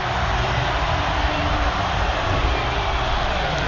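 Large stadium crowd cheering a long touchdown run, a steady, unbroken wall of cheering with no single voice standing out.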